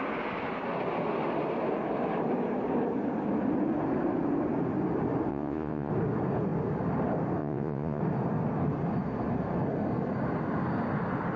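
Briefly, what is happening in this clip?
Steady rushing jet noise from a formation of BAE Hawk jet trainers passing overhead, their Rolls-Royce Turbomeca Adour turbofans heard from the ground.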